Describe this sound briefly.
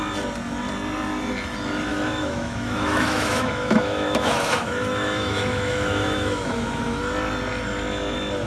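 Legxercise electric passive leg exerciser running at its higher speed.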